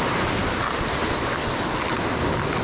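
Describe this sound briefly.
Ocean surf washing in a steady rush, with wind buffeting the microphone.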